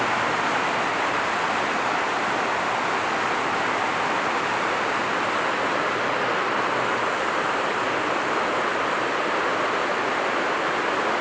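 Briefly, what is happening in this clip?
Steady rushing of water, an even, unbroken noise at a constant level.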